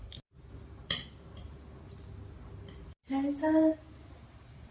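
A light clink of tableware about a second in. About three seconds in comes a short two-part hummed 'mm-mm' from a person's voice, the loudest sound here.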